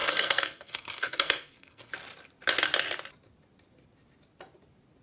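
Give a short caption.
Small plastic parts of a toy gumball machine being handled and clicked together, with scattered light clicks.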